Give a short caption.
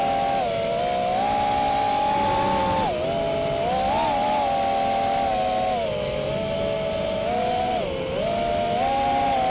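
Electric motors of a small FPV radio-controlled aircraft whining close to the onboard camera, the pitch rising and falling repeatedly with the throttle.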